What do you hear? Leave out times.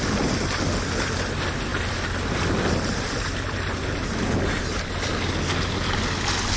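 Wind rumbling on the microphone over a steady wash of water along the hull of a sailboat under way.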